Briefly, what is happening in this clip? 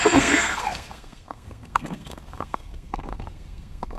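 StrikeMaster power ice auger drilling through the ice.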